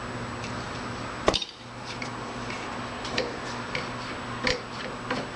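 Metal winch parts being handled during assembly: one sharp metallic click about one and a half seconds in, then a scatter of lighter clicks and taps as the steel rod and bolt are fitted to the spool and frame.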